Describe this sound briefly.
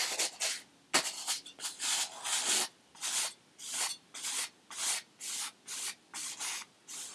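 Paintbrush strokes on a stretched canvas.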